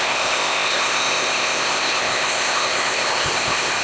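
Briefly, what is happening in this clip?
Small handheld propane torch burning with a steady hiss, its flame held against an aluminum boat hull to melt a fluxless aluminum brazing rod into a hole.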